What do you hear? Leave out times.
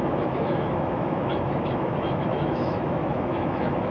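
Steady cabin noise of a Boeing 737 MAX 8 in flight: its CFM LEAP-1B turbofan engines and the rush of air along the fuselage, heard from inside the cabin, even and unchanging.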